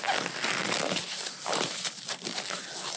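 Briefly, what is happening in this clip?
Oversized blue disposable gloves being pulled onto the hands and stretched, the thin rubbery material rubbing and snapping close to the microphone: irregular rustling with scattered sharp snaps.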